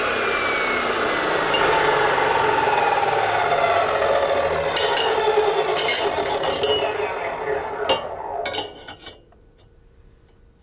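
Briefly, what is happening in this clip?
Hercules 14-inch, 15-amp abrasive cut-off saw grinding through steel rectangular tubing with a loud, harsh rush.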